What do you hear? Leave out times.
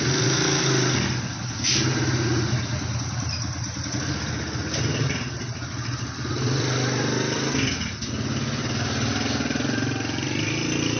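A loud engine running steadily at an even pitch.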